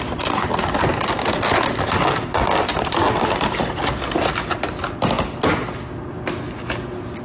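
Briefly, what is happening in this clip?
Handling diecast model packaging.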